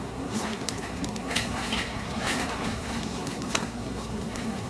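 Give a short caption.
Otterhound puppy eating a wet mash of ground dog food, goat yogurt and water from a dish: faint, irregular smacking and chewing clicks throughout, over a steady low hum.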